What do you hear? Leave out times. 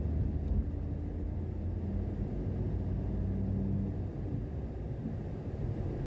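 Car driving along a street: a steady low rumble of engine and tyres, the engine note shifting up and down in pitch now and then as it speeds up and slows.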